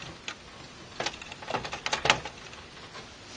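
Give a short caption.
Irregular clicks, taps and light knocks of a motherboard being shifted and pressed into place in a metal PC case, its rear connectors pushing against the I/O panel.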